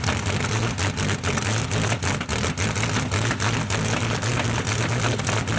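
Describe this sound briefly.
Rolls-Royce Meteor V12 engine, the tank version of the Merlin, running steadily with a deep even hum and a fast crackle of exhaust pulses.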